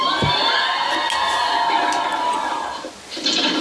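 Sitcom sound from a television playing in the room: a held, pitched sound lasting about three seconds, with a sharp click about a second in.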